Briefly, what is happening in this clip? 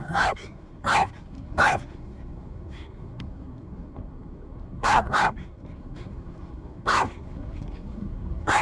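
Small dog barking from inside a moving car, about fifteen short sharp barks in ones, pairs and threes, over the low rumble of the car.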